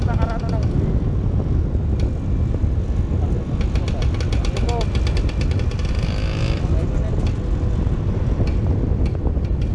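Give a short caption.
Heavy wind buffeting on the helmet-mounted microphone while riding a Vespa scooter, with the scooter engines running steadily underneath.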